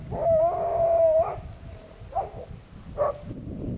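Laika dog whining in a long, high, held cry, then giving two short yelps.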